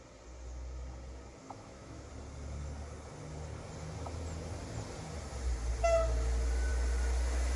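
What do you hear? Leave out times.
SA134 diesel railcar approaching and drawing alongside the platform, its diesel rumble growing steadily louder.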